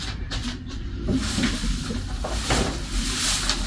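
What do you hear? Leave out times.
Hay and cage bedding being handled: faint rustling with scattered light knocks.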